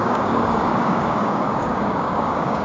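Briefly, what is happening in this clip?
Steady road traffic noise from cars passing on a multi-lane street, an even wash of tyre and engine sound.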